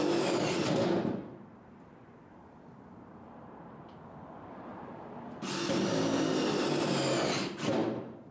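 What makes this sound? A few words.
power tool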